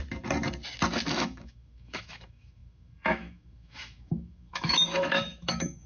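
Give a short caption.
Hands working new hydraulic cylinder seals onto a metal gland on a cardboard-covered bench: scattered clicks, knocks and rubbing.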